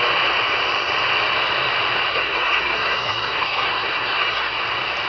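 Medium wave static from a CS 106 DSP portable radio's speaker, tuned to 918 kHz AM: a loud, steady hiss with no clear station coming through.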